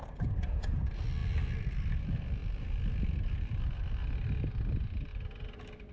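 Wind buffeting the microphone while riding, a loud low rumble, with a few clicks about half a second to half a second in; it eases off near the end.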